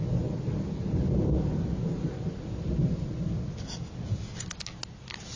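Low rolling thunder from a passing thunderstorm, swelling about one and a half seconds in and dying away, followed near the end by a few sharp clicks.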